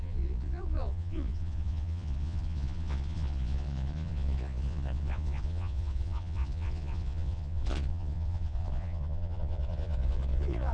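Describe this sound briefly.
A 1974 Dodge Challenger's engine running, heard from inside the cabin as a steady deep rumble.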